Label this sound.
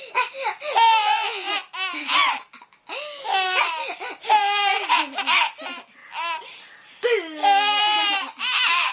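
baby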